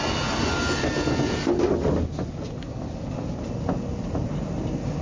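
1972 Kone Asea Graham inclined elevator: a steady whine, then a sharp clunk a little under two seconds in, after which the drive motor runs with a low steady hum as the car travels along the incline, with occasional faint clicks.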